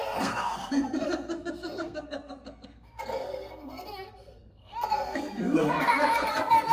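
Toddler laughing in repeated bursts, with brief pauses about three seconds in and again near five seconds.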